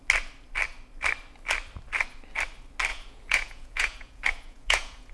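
Wooden pepper mill grinding black peppercorns: a crunchy grinding stroke with each twist, repeating evenly about twice a second.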